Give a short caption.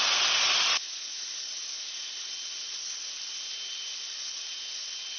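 Angle grinder grinding the rusty steel tube of a Dana 60 axle, cleaning it to bare metal ready for tack welding. After a couple of short bursts it runs steadily with a constant high whine.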